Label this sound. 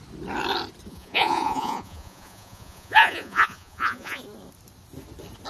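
puppy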